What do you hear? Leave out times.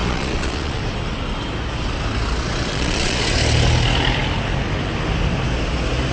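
Street traffic passing close by.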